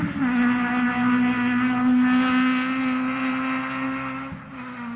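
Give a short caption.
Rally car engine under hard acceleration.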